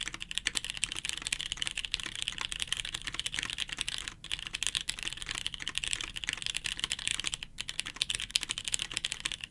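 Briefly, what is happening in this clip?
Hex 3cv2 mechanical keyboard with Cherry MX Clear tactile switches, plateless, with GMK Norse keycaps, being typed on fast and continuously.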